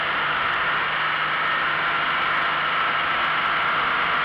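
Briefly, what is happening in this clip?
Toyota GT86 driving along at a steady pace, heard through a low exterior-mounted camera: a loud, steady rush of tyre and wind noise with the flat-four engine's even hum underneath.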